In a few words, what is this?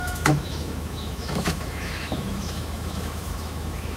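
rooster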